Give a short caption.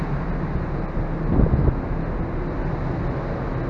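Steady low drone of a large passenger ferry's engines and machinery heard from an open deck, with wind blowing across the microphone. A few brief knocks stand out.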